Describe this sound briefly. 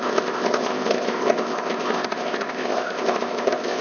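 Many people thumping wooden desks with their hands in approval: a loud, dense, steady patter of rapid knocks.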